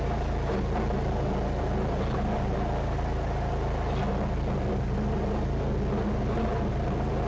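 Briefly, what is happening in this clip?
Drain-cleaning machine running steadily while its line is fed down a clogged drain pipe: a continuous, loud, even motor sound that does not change.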